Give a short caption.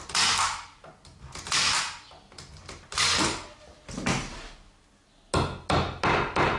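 Hand staple gun firing staples through the screen fabric into the wooden frame, one sharp shot with a brief ring each time.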